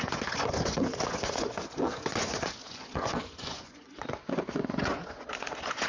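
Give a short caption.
Cardboard trading-card boxes being handled on a tabletop: a busy run of irregular taps, knocks and scrapes as a box is pulled from the stack and opened.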